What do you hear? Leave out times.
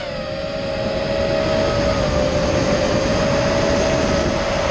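Electric motors and propellers of an FPV racing quadcopter whining, heard from its onboard camera, over a rushing noise.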